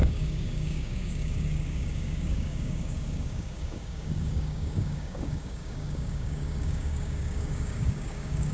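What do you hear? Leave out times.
Porsche Macan running.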